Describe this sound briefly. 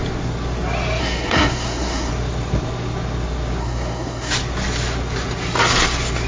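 Soap loaf and cut bars being handled on a wooden wire soap cutter: soft scraping and rubbing.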